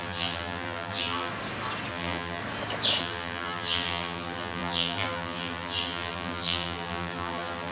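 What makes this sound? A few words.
parrot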